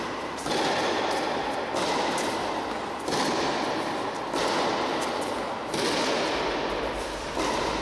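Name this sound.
tennis ball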